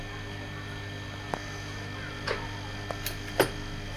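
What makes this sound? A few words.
fabric handling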